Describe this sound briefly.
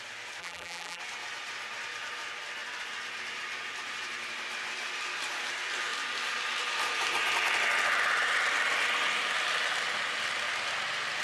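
Lionel O-gauge model freight train hauled by an EMD SD9 locomotive running on the track, a continuous whir and clatter of motor gears and wheels on rail.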